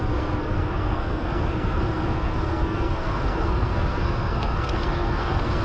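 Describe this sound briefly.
Steady wind rush and road noise from a vehicle-mounted action camera moving along a paved road.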